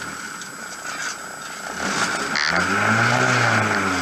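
Rally car engine running, heard from inside the cabin; about two and a half seconds in, the revs rise and fall once. A sharp knock comes as the rev begins and another at the end.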